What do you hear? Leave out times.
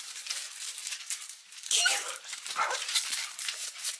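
Small shaggy dog giving a few short excited yips and whines.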